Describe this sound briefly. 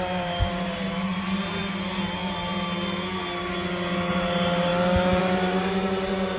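The electric motors and propellers of a HobbyKing C3 tricopter running, a steady whine whose pitch wavers up and down with the throttle as it lifts off and flies low.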